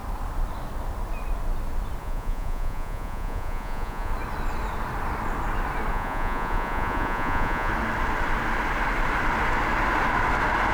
Soundscapes > Urban
AMBSubn Hammering and birds in a calm residential area, in the evening, Lyckeby, Sweden
Recorded 18:44 08/04/25 The microphone is in a green area with trees along a three-way intersection. A few cars pass on the right, and in the distance you can hear a highway. A few houses away a person hammers in the first half of the recording. Otherwise it’s quite calm with birds such as robins, magpies, and a consistent blackbird. Zoom H5 recorder, track length cut otherwise unedited.